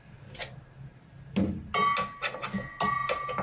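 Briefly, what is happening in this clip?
A ratchet wrench on a washing machine's drive pulley bolt.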